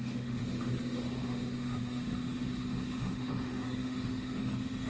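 Motorboat engines running steadily with the boat under way, a loud, even low drone mixed with rushing water and wind noise.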